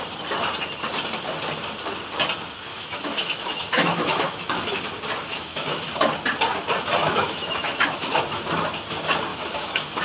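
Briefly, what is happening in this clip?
Insects chirring steadily at a high pitch, with scattered light ticks and taps over it.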